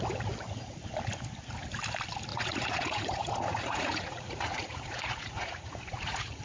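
Gloved hands working in the shallow muddy water of a flooded rice paddy: irregular small splashes and squelches as clumps of rice seedlings are pulled from the mud.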